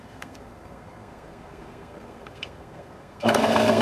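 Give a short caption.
Electric sewing machine running a straight-stitch hem along the edge of a checked fabric napkin. It sews in three runs with short stops between.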